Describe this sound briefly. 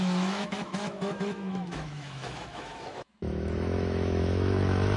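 Off-road vehicle engines heard across quick cuts. First an engine runs with a wavering pitch.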